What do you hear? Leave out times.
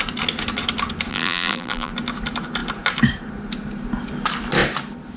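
Small hardware being handled on a desk.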